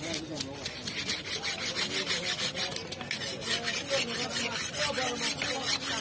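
Knife blade scraping the scales off a large red snapper: a run of quick, repeated rasping strokes.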